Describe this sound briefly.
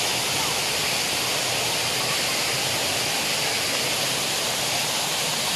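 Waterfall rushing, a steady dense hiss of falling water.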